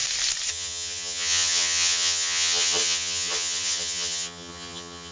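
Chopped onions and green chillies sizzling in hot mustard oil in a steel karahi, with a few light clicks near the middle. The sizzle turns much quieter about four and a half seconds in.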